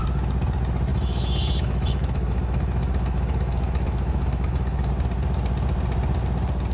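Kawasaki Ninja 300's parallel-twin engine idling steadily, heard close up from a camera mounted on the bike's tank.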